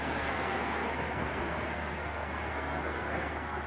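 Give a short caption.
Steady wind blowing on the camcorder's microphone: a constant rushing noise with a low rumble underneath.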